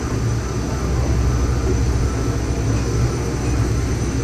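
Steady low machinery rumble with a faint, steady high-pitched whine, heard inside an airport jet bridge.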